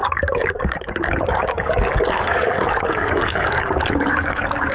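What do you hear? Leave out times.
Water gurgling and sloshing around a camera held underwater as a diver swims, with irregular splashes and bubbling.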